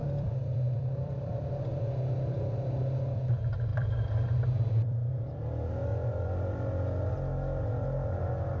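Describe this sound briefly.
Side-by-side off-road vehicle's engine running steadily as it drives along a dirt trail.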